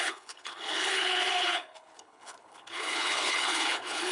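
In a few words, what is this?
electric winch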